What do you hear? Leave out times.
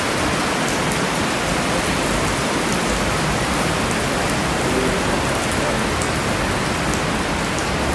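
Heavy rain falling, a steady hiss of rain on the station canopy and tracks.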